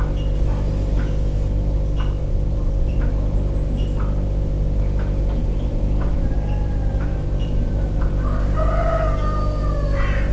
Unnamed Road, Dorchester, UK - New Barn Morning Meditation Pt1
This upload captures the morning chant read in English and then chanted in Vietnamese. (Sennheiser 8020s either side of a Jecklin Disk on a SD MixPre6)